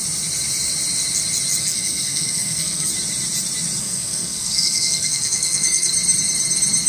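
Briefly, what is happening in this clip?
A steady, high-pitched chorus of summer insects.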